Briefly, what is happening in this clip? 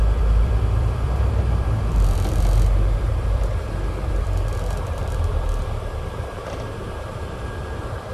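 Scania double-decker bus's diesel engine heard inside the upper deck, pulling away.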